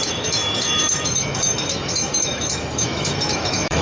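Steady low rumble of outdoor background noise, with a brief dropout just before the end.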